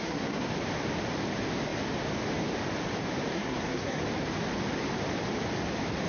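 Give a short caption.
Fast-flowing mountain river rushing white over rocks and boulders, a steady unbroken rush of water.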